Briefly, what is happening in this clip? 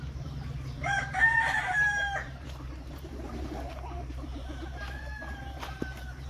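A flock of free-range native chickens calling and clucking, with roosters crowing several times.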